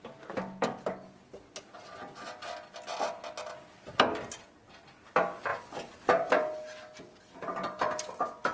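A new sheet-metal muffler being maneuvered up into place under a 1969 VW Beetle, knocking and scraping against the car as it is worked toward its mounting studs. The irregular knocks come several a second at times, and some ring briefly like struck sheet metal.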